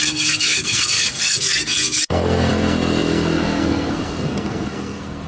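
A hand-forged leaf-spring steel knife blade is stroked back and forth on a wet whetstone, rasping about four times a second. It cuts off abruptly about one and a half seconds in and gives way to a steady low drone.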